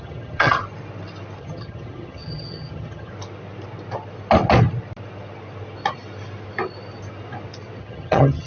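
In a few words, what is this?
pressure cooker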